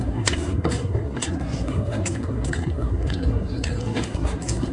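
Soft chewing with many short, wet mouth clicks and smacks as a person eats rice and curry by hand and licks her fingers.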